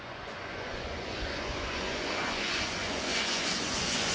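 Twin-engine jet airliner on its landing approach passing low overhead, its engine roar growing steadily louder.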